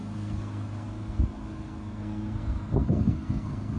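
A steady engine hum, with a short knock about one and a half seconds in and a louder cluster of knocks and rustles about three seconds in.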